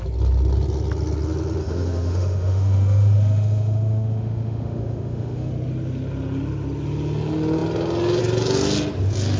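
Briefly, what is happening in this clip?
2018 Chevrolet Camaro's naturally aspirated V8 running and revving as the car pulls away.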